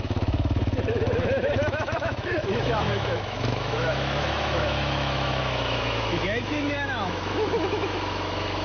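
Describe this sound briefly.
Dirt bike engine running steadily.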